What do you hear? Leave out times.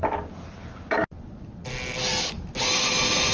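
Hand thread saw cutting a cedar block in quick rhythmic strokes, in several bouts.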